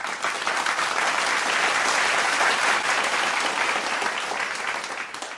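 Applause from a group, many hands clapping together, starting suddenly and tailing off near the end.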